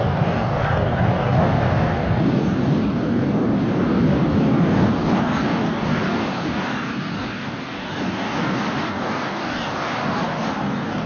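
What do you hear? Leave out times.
Jet fighter engines as a formation of three takes off and passes low overhead.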